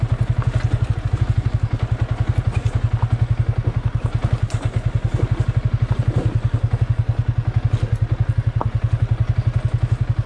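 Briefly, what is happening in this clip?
Yamaha R15 V3's 155 cc single-cylinder engine running steadily at low revs in a low gear as the bike crawls over a rough dirt trail. Tyres crunch over loose stones, with scattered sharp ticks and clatters.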